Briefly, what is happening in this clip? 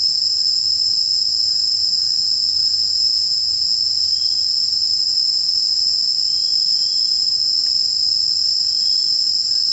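Loud insect chorus: a continuous, shrill high-pitched drone that holds steady without a break.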